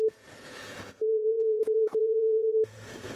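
A steady mid-pitched censor bleep tone, on for about a second, then after a second of crackly team-radio hiss three more bleeps close together, the last short gaps barely breaking it. Hissy radio noise returns near the end.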